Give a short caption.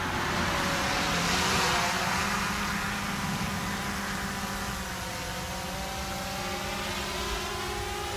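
GoPro Karma quadcopter's propellers humming steadily as the drone flies closer and lower.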